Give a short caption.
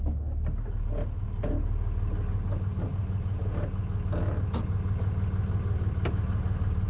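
Vehicle engine running, heard from inside the cab as a steady low hum. Scattered clicks and knocks of handling inside the cab sound over it.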